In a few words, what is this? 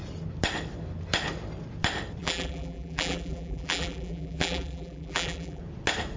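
hammer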